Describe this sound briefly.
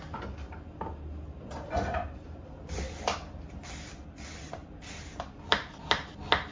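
Kitchen knife slicing zucchini and pumpkin on a plastic cutting board.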